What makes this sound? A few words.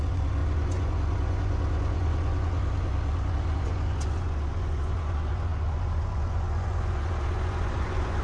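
tractor engine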